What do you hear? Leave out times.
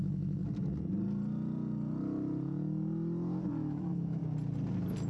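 Subaru Leone's flat-four engine running under load, heard from inside the cabin while driving over a rough grass field.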